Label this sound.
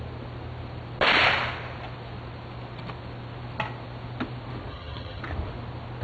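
pellet gun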